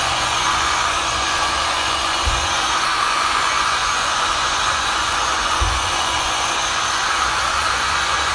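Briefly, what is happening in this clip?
DeWalt heat gun running steadily.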